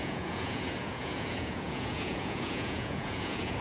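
A JR West Shirasagi limited express electric train passing close by at speed: a steady rushing of wheels on rail, with a regular beat about twice a second.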